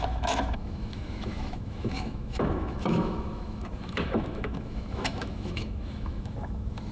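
Scattered clicks, rattles and knocks of hand tools and metal hose clamps as an air inlet pipe is loosened and pulled off an engine's throttle body, with two sharper knocks about two and a half seconds in.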